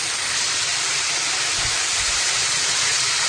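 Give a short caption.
Chopped tomato and onions frying in oil in a kadhai, a steady sizzle as the tomato cooks down until soft. A few soft low knocks come from the spatula stirring.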